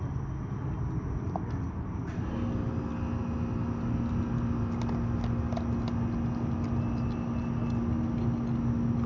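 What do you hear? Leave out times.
Raccoon eating dry pet food kibble from a bowl close to the microphone: scattered crunches and clicks.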